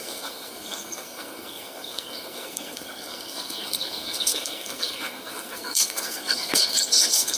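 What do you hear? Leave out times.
Woodland songbirds singing: repeated short phrases and trills from several birds.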